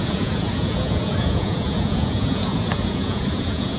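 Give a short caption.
A steady low rumbling noise with no breaks, and a thin steady high tone above it.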